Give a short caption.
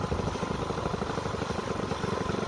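Motorcycle engine running steadily while riding along a street.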